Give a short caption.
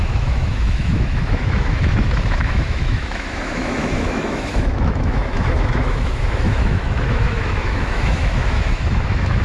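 Heavy wind rushing over the microphone with a steady low rumble while riding a mountain bike down a flow trail.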